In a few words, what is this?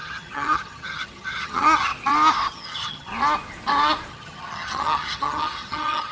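goose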